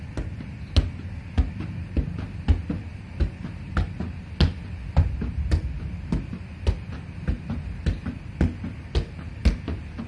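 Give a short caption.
Soccer ball being juggled.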